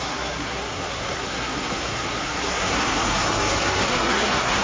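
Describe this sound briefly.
City street traffic: cars driving past close by over a steady hum of road noise.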